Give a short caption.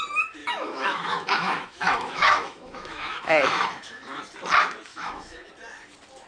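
Afghan hound puppies yipping and barking as they play-fight.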